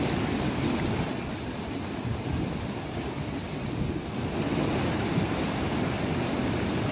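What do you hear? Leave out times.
Waterfall and rapids: white water crashing over rock cascades and boulders in a steady, loud rush of water noise.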